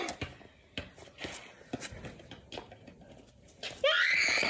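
A child's loud, high-pitched squeal beginning about four seconds in, climbing and then falling in pitch, after a few scattered light knocks.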